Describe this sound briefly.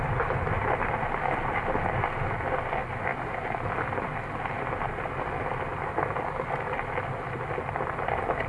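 Steady noise inside a jeep's cabin: the engine running under a crackling hiss, with scattered small ticks.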